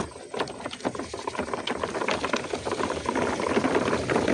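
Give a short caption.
Irregular crackling and crunching of dry, crusted sandy ground as plastic toy trucks roll over it and someone walks across it.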